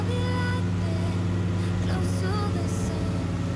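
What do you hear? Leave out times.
Motorboat engine running steadily while towing a banana boat, with people's voices calling out over it now and then.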